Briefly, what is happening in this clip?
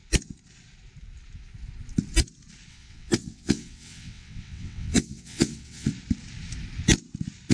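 Rifle fire from a line of shooters.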